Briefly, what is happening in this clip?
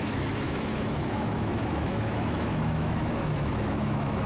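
Diesel engines of riverboats and a sand barge running steadily as they pass close by, several engine tones at different pitches overlapping, over the rush of churning water from their wakes and the current through the sluice gate.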